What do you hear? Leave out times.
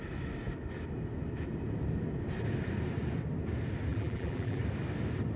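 Freight train of open wagons rolling past close by.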